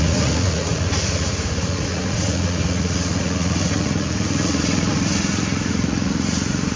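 A motor running steadily with a low, even drone.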